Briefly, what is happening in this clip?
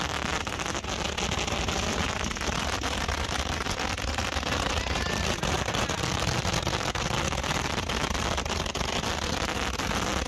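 Handheld multi-tube 'Gatling gun' Roman candles firing together, a dense, continuous crackle of rapid shots.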